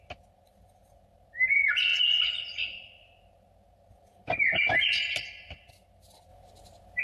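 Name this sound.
bird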